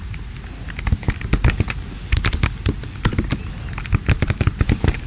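Computer keyboard typing: several quick runs of keystrokes with short pauses between, starting about a second in.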